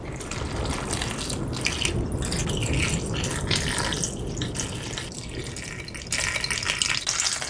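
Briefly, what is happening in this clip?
Water running into a glass bowl of white button mushrooms and splashing over them.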